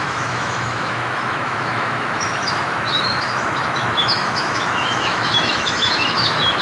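Songbirds chirping and singing in quick, short high notes, starting about a third of the way in, over a steady background hiss.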